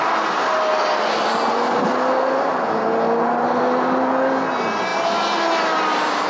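Electric R/C airplane's brushless motor and 5x4.5 Gunther propeller whining in flight overhead. The pitch climbs slowly through the first half, then slides down after about four and a half seconds, over a steady hiss.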